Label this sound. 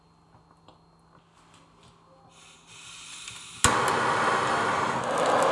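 water tap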